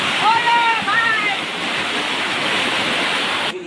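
Floodwater rushing down a street as a torrent: a loud, steady rush of water. It cuts off suddenly shortly before the end.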